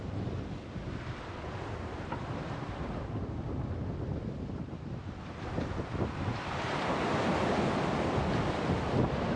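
Rough sea rushing and breaking along the side of a sailboat under way, with wind buffeting the microphone. About seven seconds in, the rush swells loudest as a breaking wave foams past the hull.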